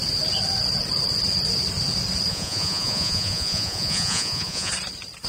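Insects trilling in one faint, steady, high-pitched drone over a low rumble.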